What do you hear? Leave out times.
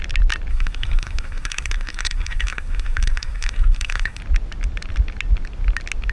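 Irregular crackling and scraping from a harness-mounted camera on a dog's back as the dog moves about: fur and straps rub and knock against the camera housing, over a steady low rumble of jostling and wind on the microphone.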